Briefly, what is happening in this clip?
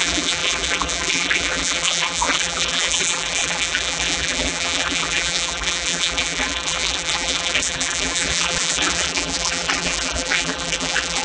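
Steady rain falling: a constant hiss with many sharp, irregular drop splashes on top.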